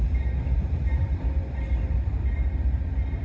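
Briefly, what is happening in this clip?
Amtrak passenger train passing over a steel truss bridge.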